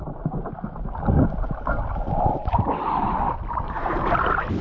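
Muffled water sounds heard by a camera held underwater: a dull, rushing gurgle with no high tones. Near the end the camera comes up through the surface, and brighter splashing and open air sound take over.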